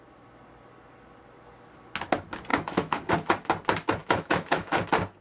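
Keys of a MacBook Pro laptop keyboard tapped rapidly, about seven or eight taps a second, starting about one and a half seconds in and stopping about three seconds later.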